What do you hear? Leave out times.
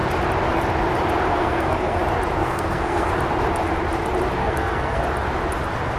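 Steady distant rumble of outdoor noise.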